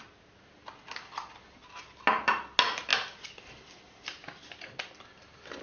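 Hands handling a small plastic product box and its paper contents: scattered light clicks, taps and rustles, busiest around the middle.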